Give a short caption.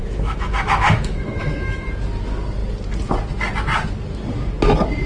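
Kitchen knife cutting through a stack of smoked turkey slices on a wooden cutting board: several short, soft scraping strokes against the board.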